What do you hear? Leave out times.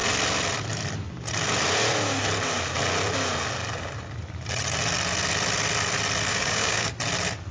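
Small pickup truck's engine, exhausted through stacks out of the hood, revving hard as it churns through deep mud, its pitch rising and falling again and again with brief breaks in the sound.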